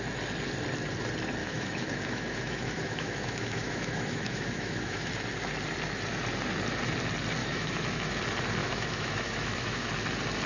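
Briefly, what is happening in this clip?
Meat broth boiling in a pan, with a beef bone, fat and zucchini slices in it: steady bubbling.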